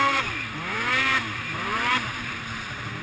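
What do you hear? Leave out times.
Polaris 800 Switchback snowmobile's two-stroke twin engine revving as it is ridden, its pitch rising and falling with the throttle.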